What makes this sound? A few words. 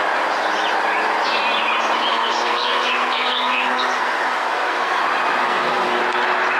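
birds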